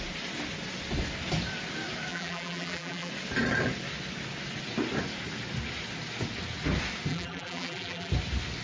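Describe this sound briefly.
Pork ribs and shanks frying in hot fat, a steady sizzle, with scattered knocks and clatter.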